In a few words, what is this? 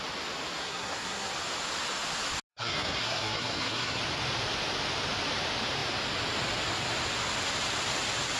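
waterfall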